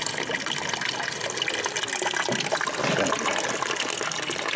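Spring water running and trickling at a small spring-fed well, a steady wash of water with many small irregular splashes.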